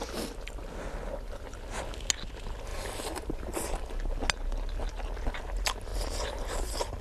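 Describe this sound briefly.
A person eating hot-pot noodles with chopsticks: slurping, chewing and chopstick clicks against a bowl, with a steady low rumble underneath.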